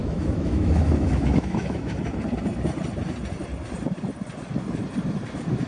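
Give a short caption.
Freight train's container wagons rolling past close by, wheels clicking over the rail joints with a steady rumble.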